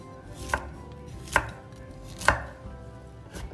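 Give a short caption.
Kitchen knife slicing cabbage on a wooden cutting board.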